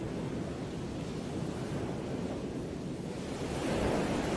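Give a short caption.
Sea waves and wind making a steady rush, heaviest in the low end, with the wind buffeting the microphone.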